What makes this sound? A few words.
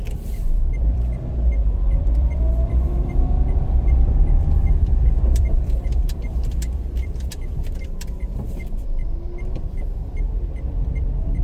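car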